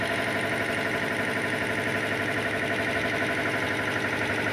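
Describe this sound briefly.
A 5 HP air compressor driven by a three-phase electric motor, running steadily and loudly with an even, unchanging hum.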